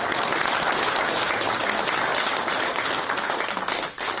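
Audience applauding: dense clapping from many hands that dies away near the end.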